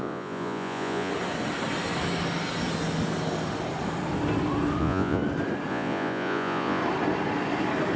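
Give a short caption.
Emergency vehicle siren wailing.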